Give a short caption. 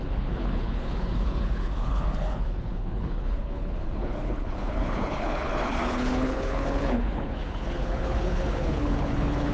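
BMW M2's twin-turbo inline-six running hard under load, heard from inside the cabin at track speed. Its pitch climbs and drops repeatedly with the gear changes and braking, over heavy wind and road noise.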